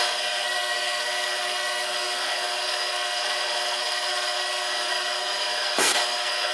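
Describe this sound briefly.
Mini milling machine spindle running with a 0.140-inch end mill cutting into a brass part.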